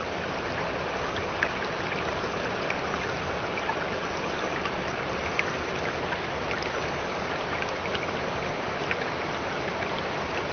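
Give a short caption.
Steady rushing, trickling water like a stream, with scattered small ticks and splashes.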